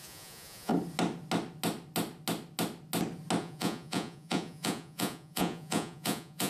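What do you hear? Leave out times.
A hammer striking a screwdriver held against the staked locking nut on a BMW E30's front hub.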